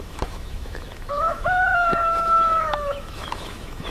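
A rooster crowing once: a single long call of about two seconds, starting a little over a second in, held level and trailing off at the end.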